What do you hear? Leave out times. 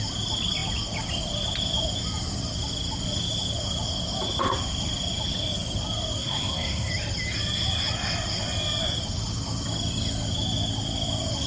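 Steady insect chorus, a high, evenly pulsing chirring that carries on throughout.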